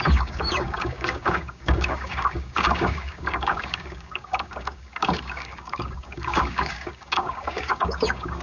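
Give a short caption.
Water splashing and lapping against a sailboat's hull while under way, in irregular washes, with a steady low rumble of wind buffeting the microphone.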